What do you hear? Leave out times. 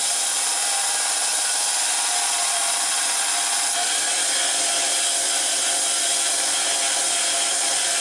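Bench grinder's belt-sander attachment running steadily while a steel knife blade is held against the abrasive belt, grinding the blade's bevels.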